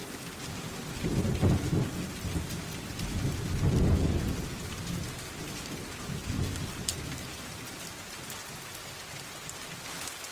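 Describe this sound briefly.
Thunderstorm: steady rain falling, with two long rolls of thunder.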